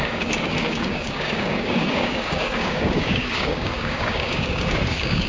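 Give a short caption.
Mountain bike riding along a sandy dirt track: steady tyre rumble with light rattles and ticks from the bike over bumps, under wind noise on the microphone.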